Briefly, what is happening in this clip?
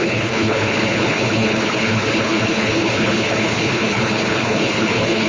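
Hot air rework station blowing on a MacBook Air logic board to solder a replacement chip: a steady rush of air with a low hum under it, the airflow set lower than the technician usually uses.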